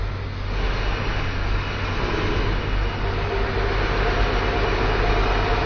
台北市中山區晴光里 - Construction site sounds
Construction site sounds, Traffic Sound, Motorcycle Sound, Pedestrian, Clammy cloudy, Binaural recordings, Zoom H4n+ Soundman OKM II
Taipei City, Taiwan